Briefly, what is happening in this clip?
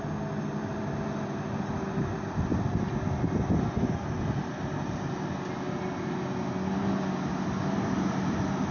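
Caterpillar 627G twin-engine wheel tractor-scrapers, running in push-pull pairs, with their diesel engines pulling steadily.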